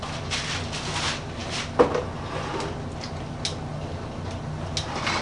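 Light knocks and handling sounds of a plastic paint bucket and brush being moved and set down on a workbench, with a sharper knock about one and a half seconds in, over a steady low hum.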